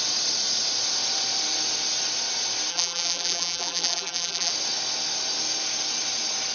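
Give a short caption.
Table saw running with a steady high whine while it rips glued-up hardwood strips to a straight edge.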